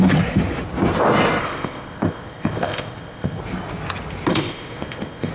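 Rubber wiring-harness boot being pressed out of an Audi A4 B7 door frame: scattered plastic clicks and rubber rubbing as its retaining clips are worked loose, with a sharper click about four seconds in.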